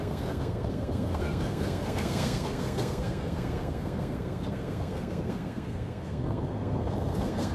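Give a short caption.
Electric multiple unit train running on the line: a steady rumble with wheels clicking over rail joints.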